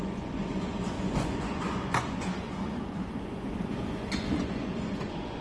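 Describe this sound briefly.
Renfe Series 446 electric commuter train pulling in and slowing to a stop.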